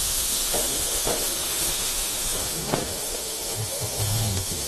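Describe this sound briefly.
Lamb chops sizzling as they sear on a hot griddle plate over a campfire, a steady faint hiss with a few small ticks.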